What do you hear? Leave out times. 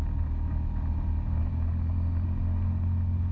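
ATV engine running as it is ridden along a dirt track.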